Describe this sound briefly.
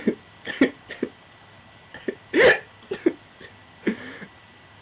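A man hiccuping.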